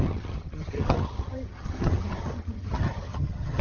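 Ski boots and skis crunching and knocking in trampled snow, with several sharp clicks. Near the end comes a low buffeting of wind on the microphone.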